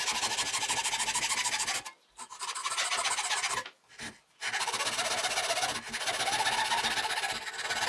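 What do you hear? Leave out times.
Hand tool rasping into a wooden knife-handle block held in a bench vise.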